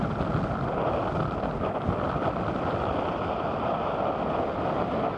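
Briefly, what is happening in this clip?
Boeing 777F freighter's GE90 engines in reverse thrust on the landing roll: a steady, loud rushing noise, with wind buffeting the microphone.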